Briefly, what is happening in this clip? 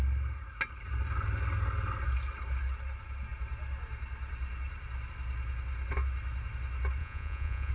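ATV engine running at low, uneven revs as the quad creeps into deep water, with a heavy rumble and a few sharp knocks.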